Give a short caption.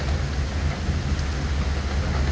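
Hurricane storm noise: heavy rain with wind gusting in a deep low rumble.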